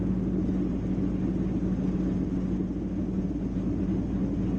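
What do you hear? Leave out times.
Mahindra compact tractor's diesel engine running steadily under load while the rear brush hog rotary cutter mows tall grass: a constant drone that holds the same pitch throughout.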